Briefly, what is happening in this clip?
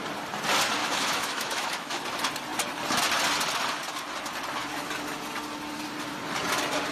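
Automatic aluminium can baler running: a steady machine hum under a dense clatter of used beverage cans, with louder spells of rattling and crunching as the cans are pressed.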